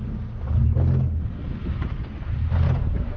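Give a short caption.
Small old hatchback engines running at low revs as the cars creep down a steep rutted dirt track. Tyres crunch over stones, with several sharp knocks and scrapes, and wind buffets the microphone.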